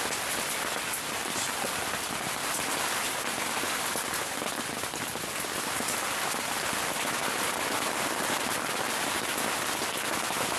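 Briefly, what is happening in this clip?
Heavy downpour falling steadily on a tent, a dense even hiss of rain with many small drop ticks.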